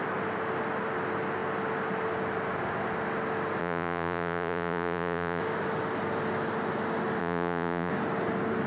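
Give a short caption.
Large fan of a corn dryer running steadily: a loud, even rush of air with a steady low hum.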